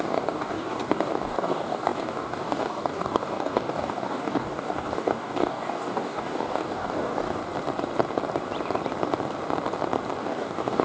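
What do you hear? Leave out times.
Steady rain falling, an even hiss with many fine drop ticks throughout.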